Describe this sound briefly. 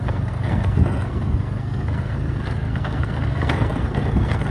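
Motorcycle engine running steadily while riding, with road and wind noise and a few knocks and rattles.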